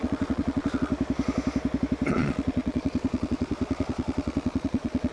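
Single-cylinder dual-sport motorcycle engine idling with an even, quick thump, about twelve beats a second. A brief louder sound cuts in about halfway through, and a click comes near the end.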